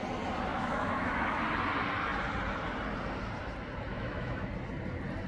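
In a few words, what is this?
traffic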